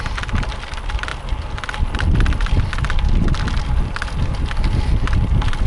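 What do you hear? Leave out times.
Ride noise on a cyclist's own microphone while riding a road bike.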